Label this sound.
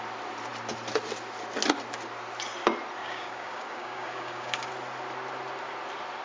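plate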